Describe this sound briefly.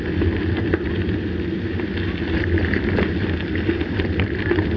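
Mountain bike tyres rumbling steadily over a dirt road, with wind noise on the microphone and small rattles from the bike.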